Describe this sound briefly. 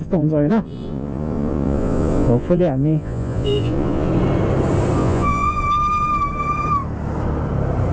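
Motorcycle riding with steady engine and road noise.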